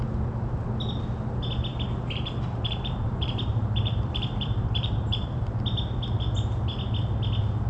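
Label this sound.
chirping animal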